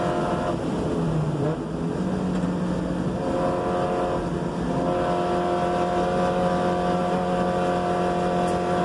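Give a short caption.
1990 Mazda Miata's 1.6-litre four-cylinder engine at full throttle, heard from inside the cabin, its pitch climbing steadily with a sharp drop at each of two upshifts.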